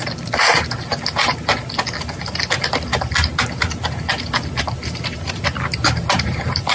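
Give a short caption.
Close-miked chewing of malatang noodles and vegetables, with many small wet clicks and a few louder slurps from a small bowl spread through.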